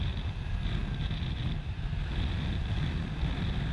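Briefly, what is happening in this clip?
Yamaha MT-09 three-cylinder motorcycle engine running under way, with a steady rush of wind noise.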